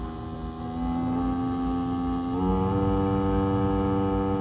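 Low humming test tone from a frequency-generator app played through a small portable speaker, around 80 to 97 Hz with strong overtones. It steps up in pitch about a second in and again past halfway, and gets louder with each step.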